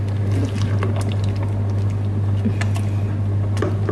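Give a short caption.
A silicone spatula stirring daal in a stainless steel pot.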